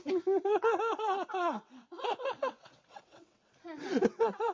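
People laughing in rapid, high-pitched 'ha-ha-ha' bursts: one bout of about two seconds, then a second starting about three and a half seconds in.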